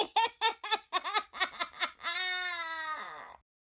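A high voice giggling in a fast run of about nine 'ha' syllables, then one long held 'yeah' that slowly sinks in pitch and cuts off: a vocal intro sting.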